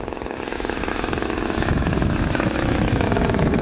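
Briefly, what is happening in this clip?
CRRC Pro GP50R 50cc two-stroke petrol engine on a radio-control plane in flight, its pitch swelling and falling as the plane passes and the throttle changes.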